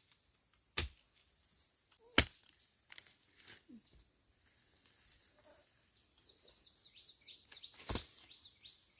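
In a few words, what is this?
chopping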